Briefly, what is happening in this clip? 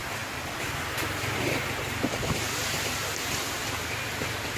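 Shoreline ambience: wind buffeting the microphone over shallow seawater lapping at the sand.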